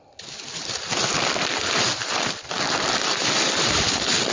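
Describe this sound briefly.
Plastic bags and snack wrappers crinkling as they are handled, in irregular rustling bursts.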